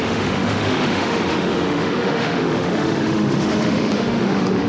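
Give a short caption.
Big motorcycle engines running steadily, a continuous drone whose pitch shifts slightly now and then.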